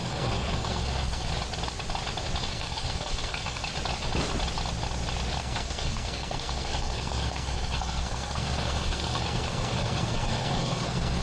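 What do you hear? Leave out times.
Rat-rod 1940s Ford pickup's engine idling through open stack exhaust pipes.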